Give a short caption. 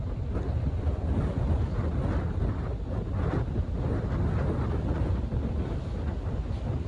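Wind buffeting the microphone on the open deck of a moving ferry, a loud, steady low rumble over the rush of sea water.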